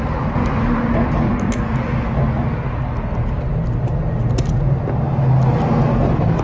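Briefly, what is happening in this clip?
Utility knife cutting away a boot's old plastic welt, the blade scraping and snicking through it in small scattered clicks.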